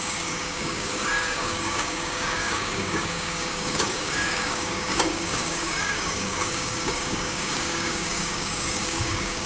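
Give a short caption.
Makeup sponge (beauty blender) production machine running with a steady mechanical hum and a constant tone.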